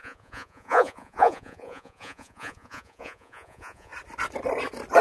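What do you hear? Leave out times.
Dog barking excitedly in repeated bursts of short, sharp barks, with quieter stretches between the bursts.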